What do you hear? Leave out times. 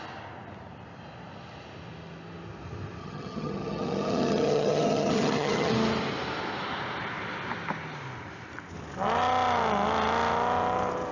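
BMW M3 Pickup's 4.0-litre V8 driven hard.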